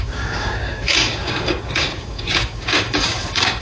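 A handful of faint, irregular small clicks and taps of a plastic bottle and cap being handled.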